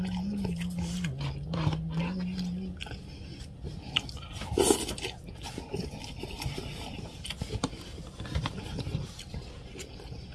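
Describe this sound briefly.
A person eating noodle soup: slurping noodles off a plastic fork and chewing.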